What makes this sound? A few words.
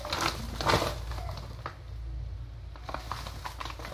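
plastic sack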